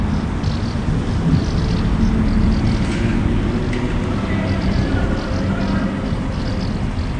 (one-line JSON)
{"title": "Oulu City Theatre, Oulu, Finland - Friday evening in front of the City Theatre", "date": "2020-06-12 19:43:00", "description": "Recorded between the City Theatre and library on a warm summer friday. Lots of people moving towards and from the city. Loud cars and motorbikes going to the parking lot of the library to hang out. Zoom H5 with default X/Y capsule.", "latitude": "65.01", "longitude": "25.46", "altitude": "15", "timezone": "Europe/Helsinki"}